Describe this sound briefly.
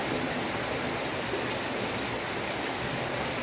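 Steady rush of water pouring from a stone-wall spillway into a swimming pool.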